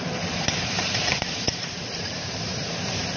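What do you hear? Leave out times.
Food sizzling on a hot teppanyaki griddle, with metal spatulas scraping and clicking against the steel plate every so often.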